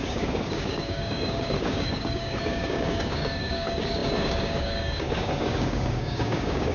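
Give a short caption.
Battery-powered toy train running on plastic track: a steady motor whir with rapid clicking as its wheels cross the track joints.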